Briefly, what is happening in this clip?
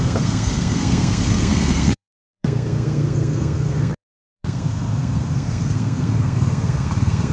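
Steady low engine rumble, like a motor vehicle running.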